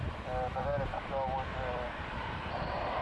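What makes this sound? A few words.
jet engine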